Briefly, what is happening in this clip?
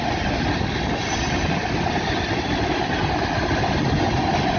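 Freight cars of a BNSF manifest train rolling past close by: steel wheels on the rail make a steady rumble with a running clickety-clack over the rail joints, swelling and easing as the cars go by.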